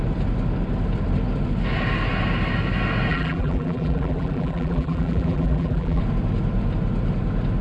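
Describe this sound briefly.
Semi-truck's diesel engine running steadily, heard from inside the cab.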